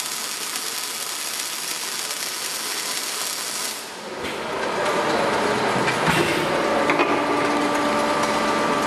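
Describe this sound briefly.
Automatic handle welding machine at work on a steel LPG cylinder: clattering machine noise with a couple of sharp knocks.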